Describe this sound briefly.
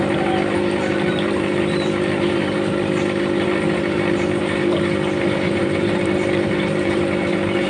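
Steady electric hum of aquarium pump motors running, even and unchanging throughout.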